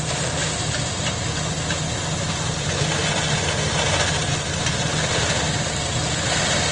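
Combine harvester's diesel engine and threshing machinery running steadily under load as it cuts a rice crop, a constant low drone with a hiss of working machinery over it.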